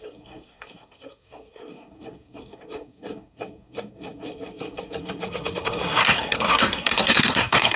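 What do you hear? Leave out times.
A glass marble rolling along plastic marble-run tracks with a steady rumble.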